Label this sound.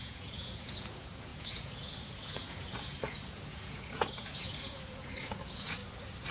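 bird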